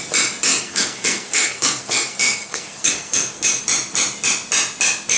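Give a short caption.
Mallet tapping a sharp osteotome to cut through a dog's palatine bone.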